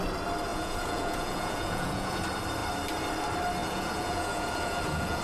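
Winch running under load, pulling a side-by-side up loading ramps onto a trailer: a steady whine that starts suddenly and cuts off near the end.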